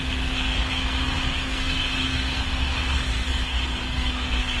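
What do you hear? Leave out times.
Kawasaki Z750 inline-four engine running at steady highway cruise, heard through a GoPro under heavy wind rush and buffeting.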